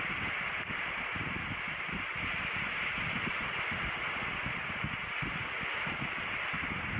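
Steady rushing sea ambience: an even hiss of surf and wind with a low buffeting rumble underneath.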